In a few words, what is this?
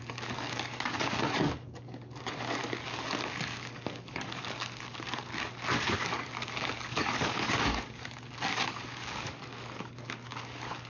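packing paper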